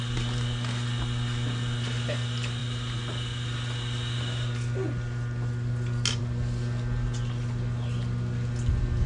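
Steady low mechanical hum, with a thin high whine that stops about halfway through and a few faint clicks.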